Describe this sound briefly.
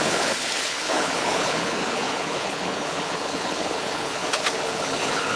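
Repair-shop background noise played at triple speed: a steady hiss.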